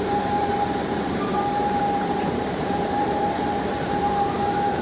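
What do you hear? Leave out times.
Steady machinery drone from a large container ship passing close by, with a constant high whine running through it and a lower hum beneath.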